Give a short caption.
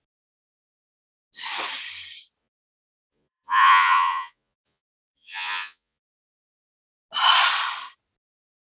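A woman breathing audibly through an exercise set.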